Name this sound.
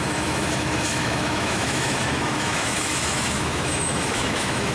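freight train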